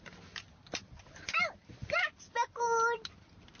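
Young children's voices: short high-pitched calls and one drawn-out, steady call about three seconds in, with a few sharp clicks between them.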